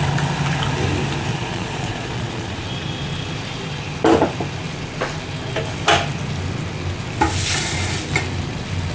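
Jaggery syrup sizzling and bubbling in a hot pan as it is poured in and begins to boil down toward a thick syrup. Two sharp knocks stand out, about three and a half and five and a half seconds in, with a few fainter ones later.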